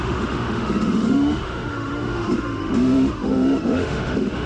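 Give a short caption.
Dirt bike engine being ridden on a woods trail, revving up and down over and over, its pitch rising and falling with the throttle and gear changes.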